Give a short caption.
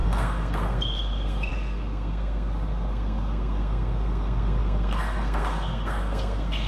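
Table tennis ball clicking off rackets and the table in several short rallies of quick pings, separated by pauses, over a steady low hum.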